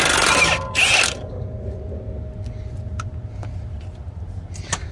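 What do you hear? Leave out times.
Cordless impact wrench with a 24 mm socket hammering on the strut-to-steering-knuckle bolts in four bursts: two short ones.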